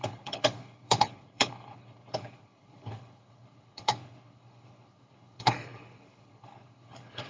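Irregular clicks of a computer mouse and keyboard keys, about fifteen in all and unevenly spaced, some in quick pairs.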